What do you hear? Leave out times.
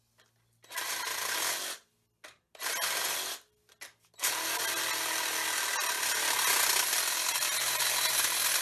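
Black+Decker BDCR18N 18 V cordless reciprocating saw cutting through a steel pipe.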